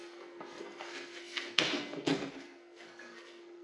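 Off-camera handling sounds, faint rustling and clicks with two sharp knocks about two seconds in, half a second apart, over a steady low hum.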